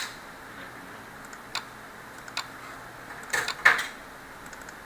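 A few scattered sharp clicks and light knocks over faint room hiss, the loudest pair about three seconds in.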